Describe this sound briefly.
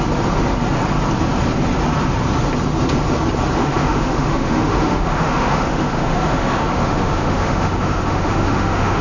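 Road noise of a moving car heard from inside the cabin: a steady low rumble of engine and tyres on asphalt.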